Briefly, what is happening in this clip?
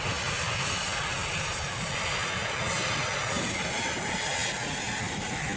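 Turbofan engines of an Airbus A330 twinjet airliner rolling down the runway close by.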